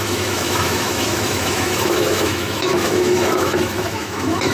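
Spatula stirring boiled split chickpeas into chicken curry in a pot over a light, steady sizzle, with a few sharp knocks of the spatula against the pot, the loudest near the end.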